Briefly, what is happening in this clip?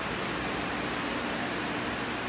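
Steady rushing hiss of water spray and running wash equipment inside an automatic tunnel car wash.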